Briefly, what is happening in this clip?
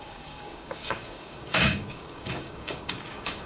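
A large kitchen knife cutting up a raw whole chicken on a wooden cutting board.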